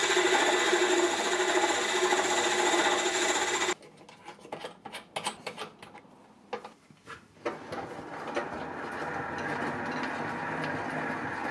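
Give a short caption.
Chisel scraping a spinning wooden spindle on a small homemade aluminium lathe.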